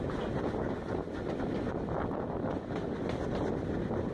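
Steam-hauled heritage train running at speed, heard from a carriage window: steady rolling noise from the coaches on the rails, with irregular knocks, and wind buffeting the microphone.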